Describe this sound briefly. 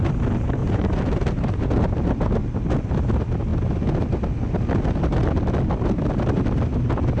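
Bass boat's outboard motor running at full throttle during a hole-shot run, with heavy wind buffeting the microphone and water rushing past the hull.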